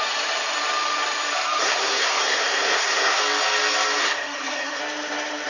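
Mitre saw cutting aluminium extrusion: a steady hissing grind over the whine of the saw motor. The sound changes abruptly twice, as short shots are cut together.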